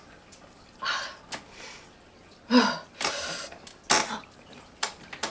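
A woman's short breathy sounds: several sharp breaths about a second apart and a brief voiced grunt about two and a half seconds in, with a few small clicks near the end.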